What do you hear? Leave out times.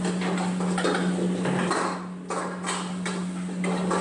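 Metal ladle clanking and scraping against a wok, many times in quick succession, as vegetables are stir-fried, over a steady low hum.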